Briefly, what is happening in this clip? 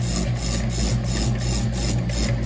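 Hunter 205 brake lathe turning a brake drum under power feed, the cutting bit shaving the drum's braking surface: a steady motor hum under a continuous scraping rasp.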